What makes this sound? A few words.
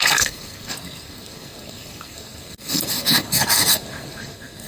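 knife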